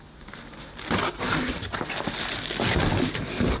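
Clear plastic bag crinkling and rustling, with clicks and a couple of bumps about three seconds in, as a bagged vacuum floor head is handled and lifted out of a cardboard box. The first second is nearly quiet.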